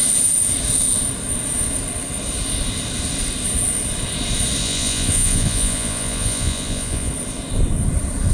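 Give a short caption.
Twin turbofan jet engines of an Embraer KC-390 military transport running, a steady jet noise that swells and eases in loudness.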